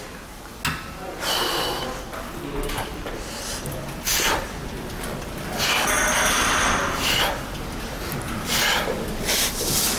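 A man breathing hard in time with the reps of a wide-grip lat pulldown on a cable machine, sharp noisy breaths every second or two. The longest and loudest breath comes a little past the middle.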